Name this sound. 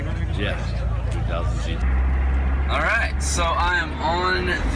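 car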